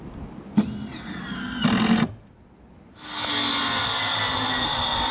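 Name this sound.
motor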